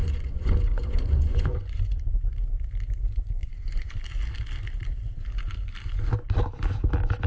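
Tissue-paper wrapping rustling and crinkling as a camera body is pulled from a cardboard box and unwrapped, over a heavy, steady low rumble on the microphone. The crinkling is busiest at the start and again near the end.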